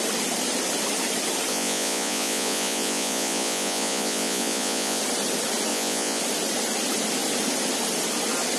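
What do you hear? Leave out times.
Water pouring over a small rock waterfall into a shallow, stony stream: a steady rushing hiss that does not change or break.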